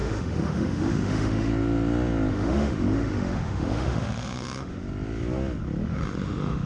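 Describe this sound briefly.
Motocross bike engine heard from the rider's helmet, its pitch climbing and dropping again and again as the throttle is worked through the corners, over a steady rush of wind noise.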